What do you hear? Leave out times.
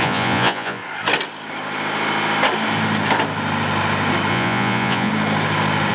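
Backhoe engine running steadily under way.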